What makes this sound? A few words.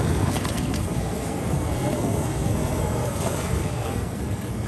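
sea waves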